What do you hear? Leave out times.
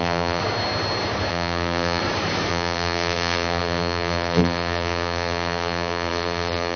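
Bosch BGS21X320 bagless canister vacuum cleaner running steadily: a rush of air with a faint high whine as its floor nozzle is worked over a hard floor.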